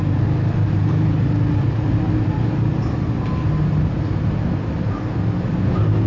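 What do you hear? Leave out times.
A few separate clinks of a serving spoon against plates and the pot as rice is dished out, over a low steady hum.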